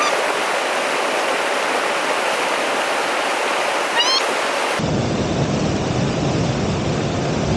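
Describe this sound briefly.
Mountain stream rushing over rocks and small falls, a steady hiss of water, with a handful of short rising chirps over it.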